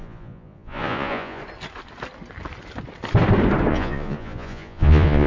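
Ammunition depot cooking off in a chain of secondary explosions: a continuous rumble with crackling pops of detonating rounds. It swells about three seconds in, and a louder blast breaks in near the end.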